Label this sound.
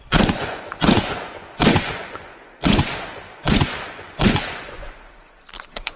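shotgun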